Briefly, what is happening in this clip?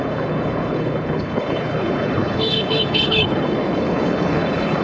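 Busy city street traffic heard from a moving motorbike: a steady mix of motorbike engines and road noise, with occasional horn toots.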